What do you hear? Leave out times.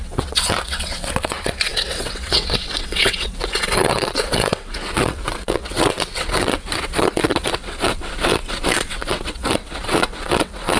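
Hard clear ice being bitten and chewed at close range.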